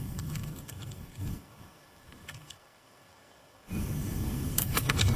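Mostly near silence; from about four seconds in, faint, quick clicks of typing on a computer keyboard.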